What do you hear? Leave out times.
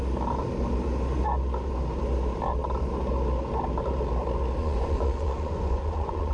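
Wind rumbling on the microphone of a camera on a moving bicycle.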